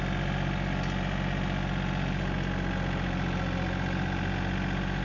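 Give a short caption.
John Deere 4400 compact tractor's three-cylinder diesel engine running steadily under way, heard from the driver's seat.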